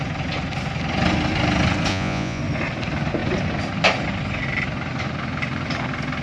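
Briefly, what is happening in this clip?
Light truck's engine revving in a quick string of surges.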